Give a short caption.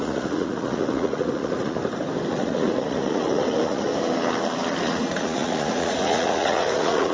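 Helicopter engine and rotor running steadily while the machine sits on the ground after landing.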